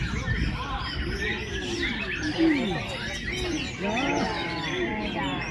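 Many caged songbirds singing at once, a dense overlapping chorus of quick chirps, trills and whistled glides with no pause.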